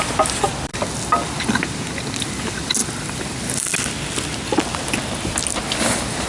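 People eating breakfast: scattered clinks, scrapes and crunching of eating, with a louder short clatter about three and a half seconds in.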